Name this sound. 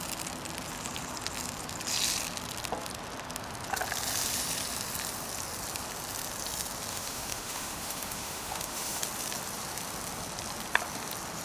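frying pan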